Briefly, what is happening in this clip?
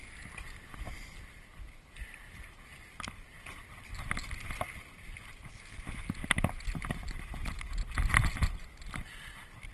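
Mountain bike rolling fast down dirt and rocky singletrack: steady tyre and rattle noise.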